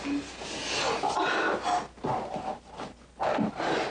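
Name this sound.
breathing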